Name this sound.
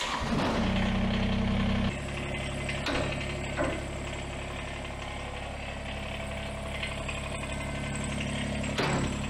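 tractor engine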